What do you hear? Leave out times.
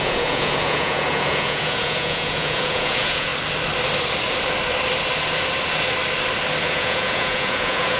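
Jet engine noise from a Finnair Airbus A321-200, running steadily: an even whine and rush with a few constant tones, and no rise or fall in pitch.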